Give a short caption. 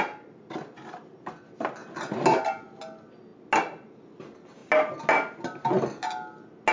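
Metal target cans from a can-toss game clanking and clinking as they are taken out of a cardboard box, set down on a table and stacked into a pyramid, with the box and its packaging handled in between. Dozens of short knocks, many with a brief metallic ring.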